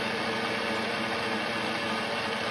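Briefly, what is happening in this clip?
Hom Geek 2000 W countertop blender motor running at high speed, blending a liquid smoothie.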